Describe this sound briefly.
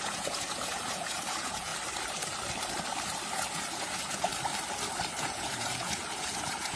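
Flowing water trickling steadily.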